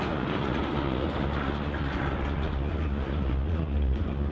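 Diesel freight locomotives running with a steady low rumble.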